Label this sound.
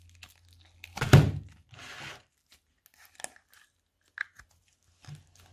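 plastic bag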